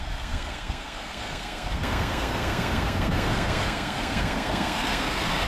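Fiat Pulse driving on a flooded road: engine and tyre rumble with a rushing noise of water and rain, louder from about two seconds in.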